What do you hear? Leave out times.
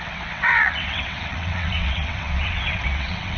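Crows cawing: a scattering of about seven short, harsh caws.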